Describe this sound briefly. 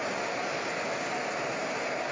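Handheld gas blowtorch burning with a steady, loud hiss of flame as it chars a hickory hammer handle.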